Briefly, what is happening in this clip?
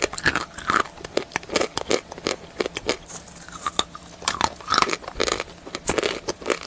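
Wet chalk bitten and chewed right at a small clip-on microphone.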